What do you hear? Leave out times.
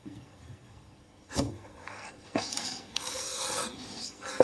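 Aluminium SST265 cylinder being worked down over its studs onto the scooter's crankcase: metal scraping and rubbing.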